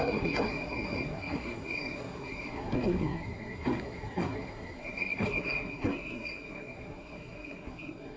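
Izu Kyuko 8000 series electric train with Hitachi-made equipment, heard from inside the car as it slows. A steady high whine runs throughout, motor tones fall at the start, and several sharp wheel knocks come over rail joints. The sound fades toward the end as the train draws toward a stop.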